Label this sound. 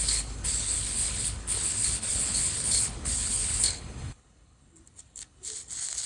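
spray paint can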